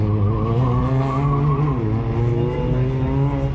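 Toyota Etios race car's engine revving as it laps the circuit, its pitch dipping about one and a half seconds in and climbing again, over a steady low hum.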